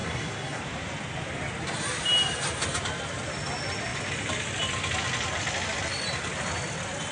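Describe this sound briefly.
Busy street ambience: traffic running and a crowd talking, with a few short, high-pitched beeps.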